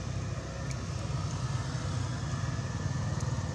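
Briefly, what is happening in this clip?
A small engine running steadily, a low even hum, with a few faint ticks over it.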